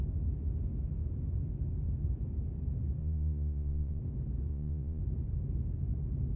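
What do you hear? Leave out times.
Airbus A350-900's Rolls-Royce Trent XWB jet engines at takeoff power, heard inside the cabin as a loud, steady rumble through the takeoff run and into the climb.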